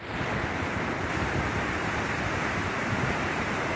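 Floodwater in a swollen river rushing and churning over rocks: a loud, steady rush that cuts in abruptly just after the start.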